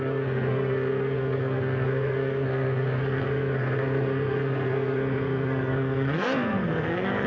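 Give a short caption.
Honda CB450 Black Bomber's parallel-twin engine idling steadily.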